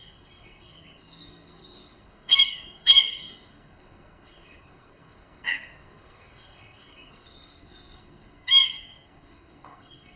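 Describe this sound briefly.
Caged brinji kelabu, a Hemixos bulbul, calling.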